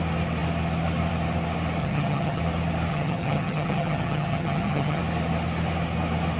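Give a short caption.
Combine harvester's diesel engine running steadily at working speed while its unloading auger pours threshed paddy into a trolley: a constant loud drone with a deep hum.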